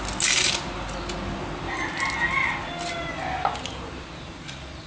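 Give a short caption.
A red onion being peeled with a kitchen knife over a wooden chopping board: dry skin crackling and rustling, with a few sharp light clicks of the knife.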